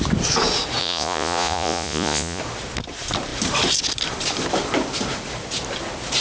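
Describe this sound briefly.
A group practising in a large hall: scattered soft knocks and rustles of movement and clothing over a steady room hum, with faint murmured voices now and then.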